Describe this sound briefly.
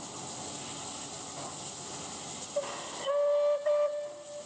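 SR Battle of Britain class 4-6-2 steam locomotive hissing steadily while standing at the platform.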